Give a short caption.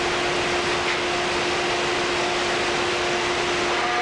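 Maple sap evaporator running: a loud, steady rushing noise with a constant low hum, the sap in its pan at a hard, foaming boil.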